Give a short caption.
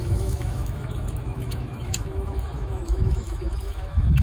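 Cat eating wet food from a plate, with scattered small chewing clicks, over a steady low rumble and a faint wavering hum.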